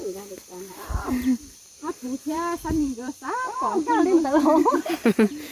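People talking, in a language the recogniser did not transcribe, with two brief low thumps about one and three seconds in.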